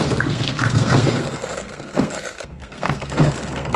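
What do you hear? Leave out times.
Mahjong tiles clattering in a dense rush as they are swept by hand into the centre opening of an automatic mahjong table, after a few separate clicks of tiles being pushed over.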